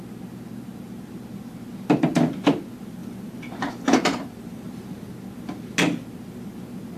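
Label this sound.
plastic parts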